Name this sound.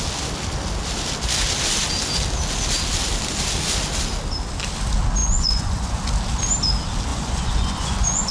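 space blanket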